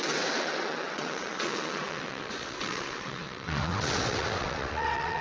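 Squash rally: a squash ball struck by racquets and hitting the court walls and floor, a string of sharp thwacks that echo in the court, with a heavier thud about three and a half seconds in.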